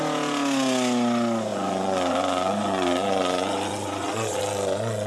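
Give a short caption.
Suzuki Katana 4x4's engine revving hard under load on a steep muddy climb, its pitch wavering up and down, with no let-up.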